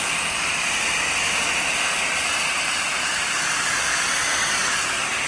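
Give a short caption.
Hand-held hose spray nozzle misting liquid fertilizer solution over seedling trays: a steady spray hiss, with a faint low hum underneath.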